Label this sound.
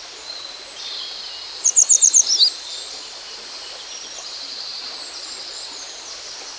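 grey wagtail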